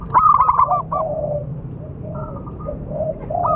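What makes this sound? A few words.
zebra dove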